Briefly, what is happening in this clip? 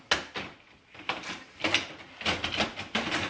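Drawer runners and drawer fronts being fitted into an IKEA kitchen cabinet: many separate knocks and clicks of wooden panels and metal rails, with scraping and rubbing between them.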